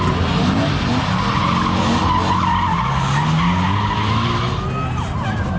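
Drift car sliding, with its tyres squealing and its engine revving up and down.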